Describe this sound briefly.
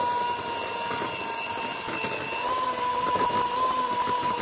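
Electric hand mixer running at a steady speed with a constant high hum, its beaters whipping creamed butter-and-sugar cake batter as egg yolks are added.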